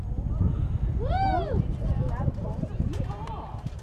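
Horse cantering toward a jump, hoofbeats thudding on the arena's sand footing. A single high call, rising and then falling in pitch, is the loudest sound, about one and a half seconds in, and voices follow near the end.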